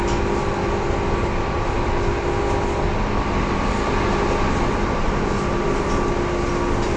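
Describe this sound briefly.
Tobu 10030 series electric train running at speed, heard from inside the car: steady rumble of wheels on rail with the hum of the traction motors and their equipment.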